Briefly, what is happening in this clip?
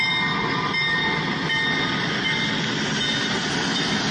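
Motorized LEGO train running on plastic track, its motor and wheels making a steady rolling sound that grows louder as the cars pass close.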